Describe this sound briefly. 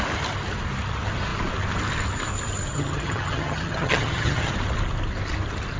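Steady wind rumble on the microphone over harbour water lapping at a rocky shore.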